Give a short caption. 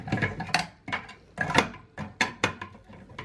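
Phillips screwdriver working a screw in the metal chassis of a Dell Precision T5500 workstation: dense, irregular clicking and scraping of the tip in the screw head.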